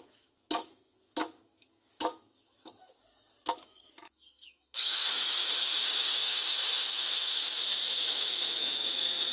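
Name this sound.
angle grinder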